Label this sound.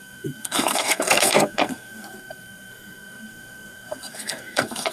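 paper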